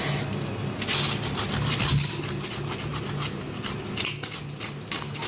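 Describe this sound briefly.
Metal scraping, rubbing and clinking against a mutton trotter as it is singed and cleaned over a turned-down gas flame, with many short clicks over a steady low hum.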